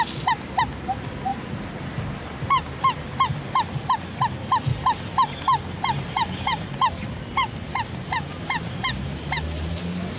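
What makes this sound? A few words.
squeaky toy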